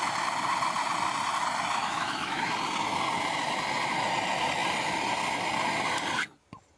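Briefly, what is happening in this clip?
A hand-held gas torch flame hisses steadily while heating a copper pipe union and melting solder wire into the joint.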